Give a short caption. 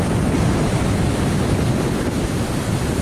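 Sea surf breaking and washing up on a beach, a steady rush of waves, with wind rumbling on the microphone.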